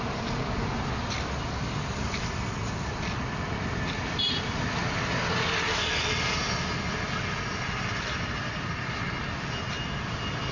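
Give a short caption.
Road traffic going by: a steady low rumble.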